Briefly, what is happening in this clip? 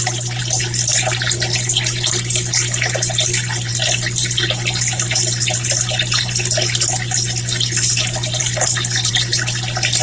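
Aquarium filter return splashing and trickling into the tank water without a break, over a steady low hum from the filter pump.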